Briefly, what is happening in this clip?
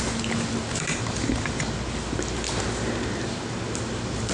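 A few light, scattered clicks and taps on a plastic baby-seat tray as a baby's hands handle things on it.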